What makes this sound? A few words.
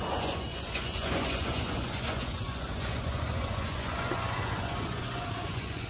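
griddle sizzle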